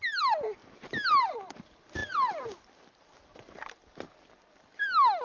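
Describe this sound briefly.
Cow elk call blown in four mews.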